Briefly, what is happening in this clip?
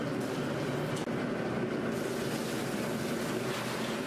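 Steady, loud drone of ice-plant machinery running, with a constant hum, and water hissing and splashing from a hose and from an ice can as it is tipped out.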